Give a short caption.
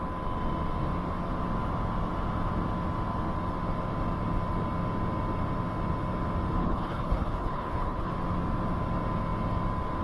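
Bristell light aircraft's engine and propeller running steadily, heard inside the cabin, with a steady high whine under the engine noise.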